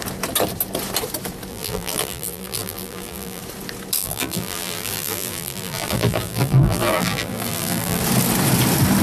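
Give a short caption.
Keys on the ignition key ring jangling and clicking against the steering column, in scattered light clicks.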